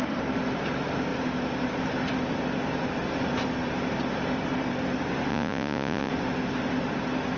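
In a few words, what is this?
combine harvester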